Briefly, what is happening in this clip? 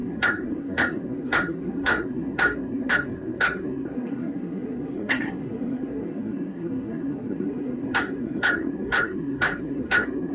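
Hammer striking a flattened chisel held upright in hot horseshoe steel on an anvil, punching a slot, with sharp ringing metallic blows.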